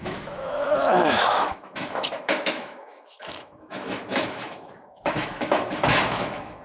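Needle-nose pliers clinking and knocking against a tight wire terminal and the sheet-metal dryer cabinet while the terminal is being worked loose. There is a sharp knock at the very start, then scattered metallic clicks and rattles.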